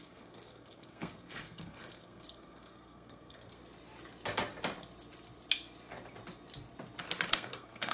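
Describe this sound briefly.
Tortilla frying in oil in a nonstick skillet, sizzling with a steady patter of small crackles.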